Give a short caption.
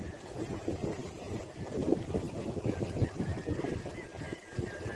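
Wind buffeting the microphone of a handheld phone camera: an uneven, gusting low rumble that swells and fades throughout.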